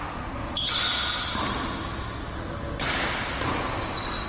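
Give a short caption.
Badminton rally in a reverberant sports hall: rackets striking the shuttlecock several times with sharp, echoing smacks, and sneakers squeaking briefly on the court floor, over a steady hall hum.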